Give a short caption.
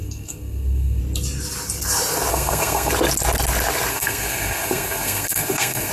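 A tempura-battered pineapple ring deep-frying in hot oil in a stainless steel pot.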